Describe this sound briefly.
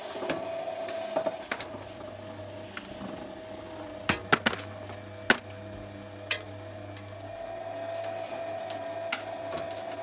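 Twin-shaft shredder running with a steady motor hum and whine while its steel cutters crack and snap plastic toothbrushes: irregular sharp cracks and clacks.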